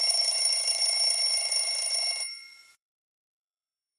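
Mechanical twin-bell alarm clock ringing faintly, a fast metallic rattle of the hammer on the bells. It stops about two and a half seconds in, with a brief high ring left after it.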